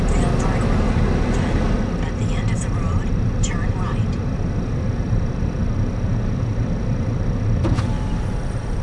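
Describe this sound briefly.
Car driving slowly, heard from inside the cabin: a steady low engine and tyre rumble.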